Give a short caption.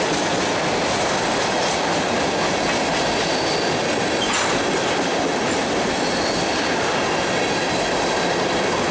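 A freight train's string of empty tank cars rolling past close by, a steady, loud noise of steel wheels running on the rails.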